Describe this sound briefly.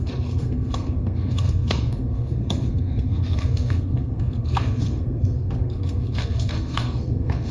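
Kitchen knife cutting a lime on a plastic cutting board: many irregular short taps and slicing clicks as the blade chops through the fruit and meets the board, over a steady low hum.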